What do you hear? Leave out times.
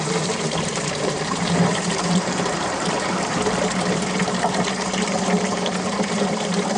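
Flush water draining steadily from the cooling system of a 2002 Saturn SL2, running from under the engine and splashing into a plastic bucket and a jar, during the rinse stage of a coolant flush.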